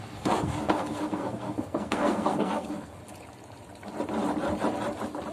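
A wide steel pot of simmering fish curry being shaken by hand on a gas stove, its base scraping against the burner in three rasping bursts. The pot is shaken rather than stirred so the fish pieces do not break.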